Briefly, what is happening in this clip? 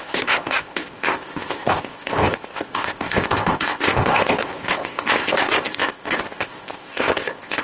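Small hair clips being handled and dropped into a clear plastic drawer organiser: irregular clicks and clatters, mixed with crinkling of packaging.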